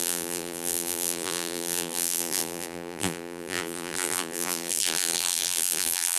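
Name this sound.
card wrapper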